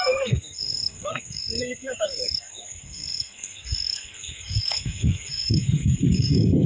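Insects chirping in a steady rhythm, a short high chirp a little more than once a second, over a faint high insect hiss. Faint distant voices come early, and a louder rough rumble rises for about two seconds near the end.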